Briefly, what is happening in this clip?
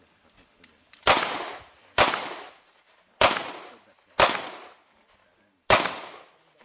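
Heckler & Koch P2000 pistol fired in single shots, each ringing out with a short echo.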